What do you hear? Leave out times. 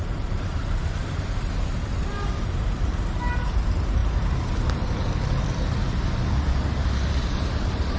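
Road traffic: cars driving past along a city street, a steady rumble of engines and tyres.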